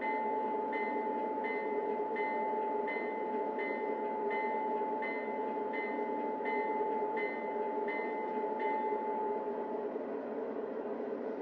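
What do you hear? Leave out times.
Sound system of an LGB G-scale Amtrak Genesis model diesel locomotive.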